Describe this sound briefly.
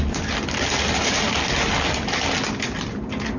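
Plastic poly mailer bag crinkling and rustling as it is torn and pulled open by hand.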